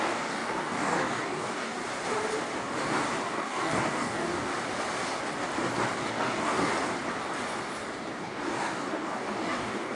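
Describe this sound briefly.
A freight train of autorack cars rolling past on the rails: a steady rush of wheel and car noise with faint clicks. Wind buffets the microphone throughout.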